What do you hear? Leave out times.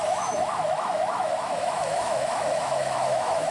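An emergency vehicle's siren.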